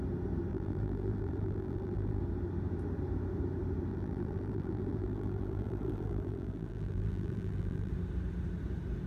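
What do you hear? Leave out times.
Cabin noise of a Bombardier Q400 turboprop in flight: the steady, loud drone of its propellers and engines, with a strong low hum.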